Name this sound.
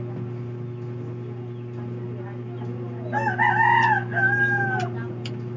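rooster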